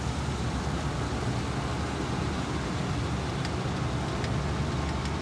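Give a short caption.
New Holland combine harvester running close by, loud and steady, its engine and threshing machinery working as it cuts and threshes wheat.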